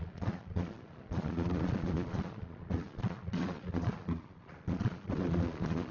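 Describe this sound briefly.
Aerial fireworks bursting in a dense run of overlapping bangs.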